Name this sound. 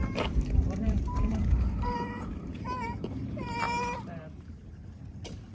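voice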